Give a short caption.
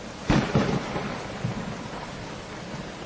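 Thunderstorm: a low rolling thunder rumble over steady rain.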